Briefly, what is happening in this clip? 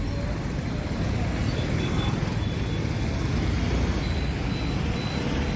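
Busy road traffic of autorickshaws, motorcycles and buses.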